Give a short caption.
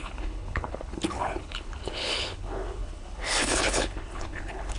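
A person chewing and biting mouthfuls of stir-fried Wai Wai instant noodles, with many small mouth clicks and clinks of a metal fork dragging noodles across a wooden board.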